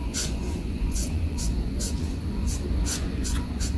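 Pigma MB brush-tip pen drawing quick strokes on paper: a run of short, scratchy swishes, about two or three a second, as long parallel hatching lines are laid down. A faint steady low hum lies underneath.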